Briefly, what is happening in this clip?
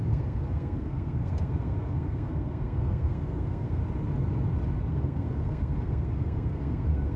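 Cabin noise of a VW Transporter T6 with the 102 hp 2.0 TDI four-cylinder diesel, cruising on cruise control at about 80 km/h in fifth gear, just under 2,000 rpm. It is a steady, even low drone with no change in pitch or level.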